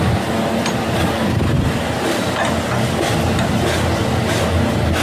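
Repeated hammer blows on metal, about seven sharp strikes at a steady pace, over a steady low workshop rumble.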